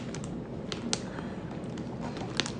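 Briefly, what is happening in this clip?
Plastic pouch of frozen avocado chunks crinkling as it is handled, making a scatter of short, sharp crackles.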